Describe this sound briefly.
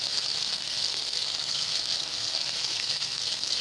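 Thin slices of soy-marinated beef sizzling on a hot griddle pan, the marinade bubbling around them in a steady, unbroken hiss.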